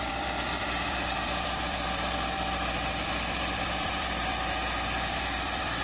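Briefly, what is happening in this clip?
Massey Ferguson tractor's diesel engine running steadily under load while pulling a spring-tine cultivator through the soil.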